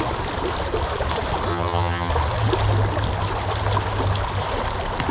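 Small shallow creek trickling over rocks in a steady babble, with a faint low hum underneath that is a little stronger about halfway through.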